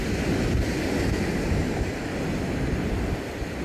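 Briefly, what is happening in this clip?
Wind buffeting the microphone over the wash of sea surf on a rocky shore, rising and falling in slow swells.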